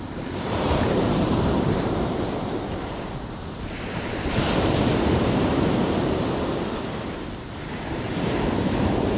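Black Sea waves breaking and washing on the shore, the surf swelling and ebbing in slow surges: up about half a second in, again near the middle and toward the end.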